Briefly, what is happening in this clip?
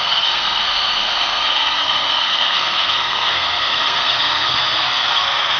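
Rivarossi ALn 663 FS model railcar running along the track, its motor and gears making a steady mechanical whirring and rattling.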